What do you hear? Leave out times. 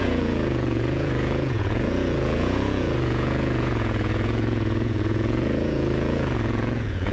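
Honda Africa Twin DCT's parallel-twin engine pulling the bike up a rutted dirt climb, revs rising and falling with the throttle.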